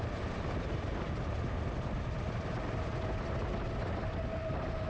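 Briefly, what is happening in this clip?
Sodi rental kart's engine running hard at racing speed, heard from on board. Its pitch rises and falls with the throttle through the corners.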